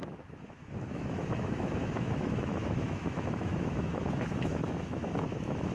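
Wind buffeting the microphone of a phone filming from a moving car: a steady low rumble that dips briefly at the start and runs full from about half a second in.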